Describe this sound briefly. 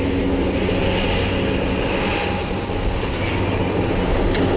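A car on the move, with a steady low engine and road hum.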